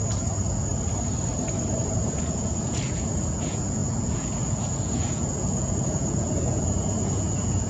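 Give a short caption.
Insects droning steadily at one high pitch, over a low background rumble.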